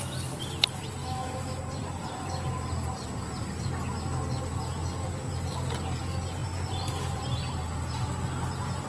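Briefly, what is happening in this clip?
Many short chirping calls, each rising and falling in pitch, scattered throughout over a steady low hum and a thin high steady tone.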